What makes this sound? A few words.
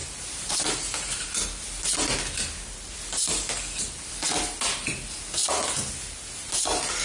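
playing cards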